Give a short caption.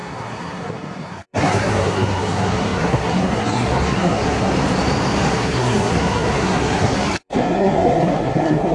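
Rapid-transit train running on an elevated line, heard from inside the car: a steady rumble of wheels on rail with a humming drone.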